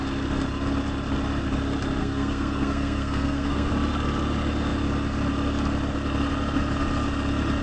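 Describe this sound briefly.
ATV engine running steadily while riding over a field, heard close from the machine the camera is mounted on.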